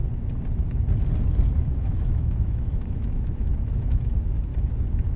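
A steady low rumble with no speech.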